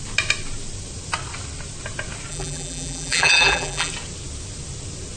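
Knife blade clicking against a steel plate while cutting through a fried potato-poha cutlet, a few separate taps, then a louder metallic clatter on the plate a little before three and a half seconds in.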